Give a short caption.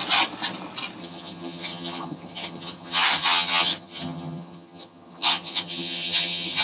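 Beef chunks parboiling in a pot of boiling water.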